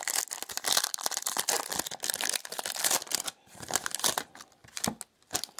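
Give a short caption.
Trading-card pack wrappers from 2018 Panini Prizm NASCAR packs being torn open and crumpled by hand, in irregular bursts of crackling and crinkling.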